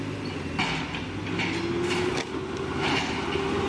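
JCB backhoe loader's diesel engine working under load, with a whine that rises slightly about one and a half seconds in and holds. About four sharp clanks and crunches come from the bucket pushing debris.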